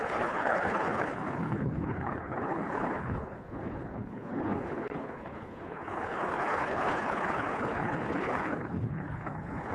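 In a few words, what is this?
wind noise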